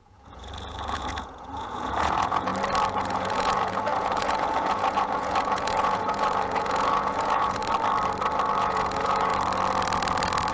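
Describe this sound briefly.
Honda Pioneer 500 side-by-side's single-cylinder engine running hard under load as it climbs a sand hill, heard from inside the cab.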